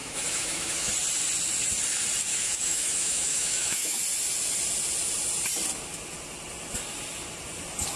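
Steady loud hiss of compressed air at a pneumatic piston liquid filling machine, easing to a quieter hiss about five and a half seconds in, with two light clicks near the end.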